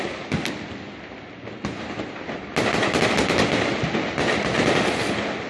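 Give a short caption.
Many fireworks going off at once.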